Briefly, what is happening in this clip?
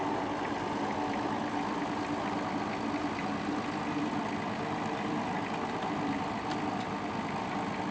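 Vintage tractor engine running steadily as it pulls a trailed plough, a constant engine hum.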